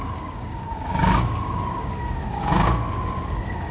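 Boat engine running steadily: a low rumble with a thin, steady high whine over it, and two brief louder rushes about a second and a half apart.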